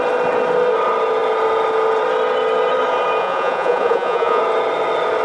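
Radio-controlled model excavator running, a steady mechanical whine while its arm and bucket are worked.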